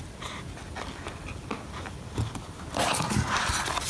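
Handling noise of a sheet of cardboard and trading cards in a card box: faint at first, then a click about three seconds in, a brief scraping rustle, and another click near the end.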